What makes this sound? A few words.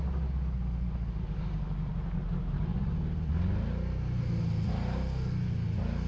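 car engine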